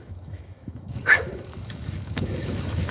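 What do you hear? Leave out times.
Mountain bike ridden over a rough dirt trail, the tyres and frame giving a steady rumble with scattered rattles and knocks.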